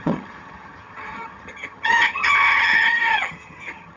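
A rooster crowing once, about two seconds in: a short first note, then a long held note that falls away at the end. Softer clucking from the flock comes before it.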